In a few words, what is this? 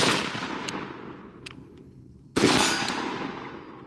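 rifle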